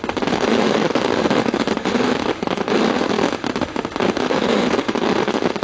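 Fireworks display: a dense, rapid run of crackling and popping from bursting shells, with a brief lull just after the start and another near the end.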